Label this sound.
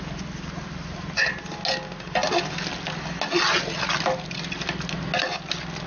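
ladle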